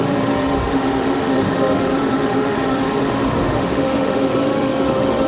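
Sub-spindle of a Hardinge Conquest T-42 CNC lathe spinning under power during a speed test, a steady whine of several tones over a light hum. Another tone joins about three and a half seconds in, and the spindle sounds nice and quiet, a sign of healthy bearings.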